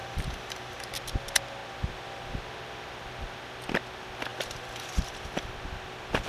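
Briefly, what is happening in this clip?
Hands handling insulated wires of an engine wiring harness: light rustling with scattered small clicks.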